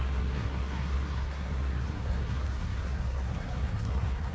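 Engines of several classic cars running at idle as they roll slowly past at walking pace, a steady low engine sound.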